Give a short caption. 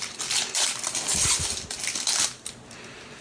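Foil trading-card pack wrapper crinkling and crackling as it is torn open by hand and the cards are pulled out.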